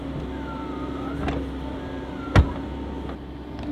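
Excavator diesel engine running, with a whine that dips and rises in pitch as the bucket digs into the dirt. A single sharp clank about two and a half seconds in.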